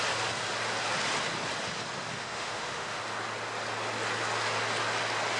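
Steady wash of sea water against a rocky shore, an even hiss with no single wave standing out, over a faint steady low hum.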